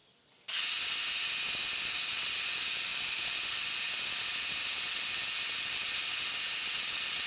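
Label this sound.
air nozzle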